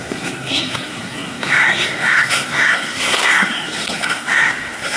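A crow cawing repeatedly: about six short, harsh caws in quick succession, starting about one and a half seconds in.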